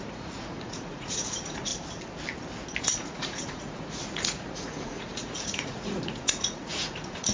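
Two Cairn Terriers play-wrestling, with scattered light metallic clicks and jingles from their collar rings. A short dog vocalisation comes about six seconds in and again near the end.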